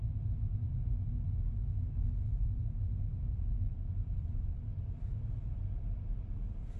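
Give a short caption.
Steady low rumble of a car's engine and tyres heard from inside the cabin while driving on city streets, with a faint steady hum.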